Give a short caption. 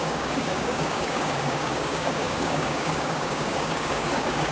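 Shallow rocky stream running, a steady rush of water spilling over a small cascade.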